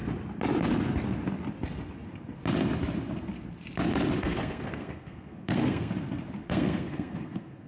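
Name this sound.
fireworks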